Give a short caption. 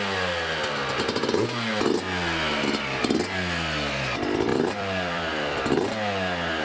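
Yamaha YZ125 single-cylinder two-stroke dirt bike engine running on its first start after a complete rebuild, revved again and again, each blip rising quickly and falling back toward idle.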